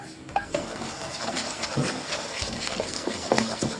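Wooden spoon stirring melted chocolate into beaten egg yolks in a bowl: a steady wet scraping and sloshing of thick batter, with a brief clink of the saucepan near the start.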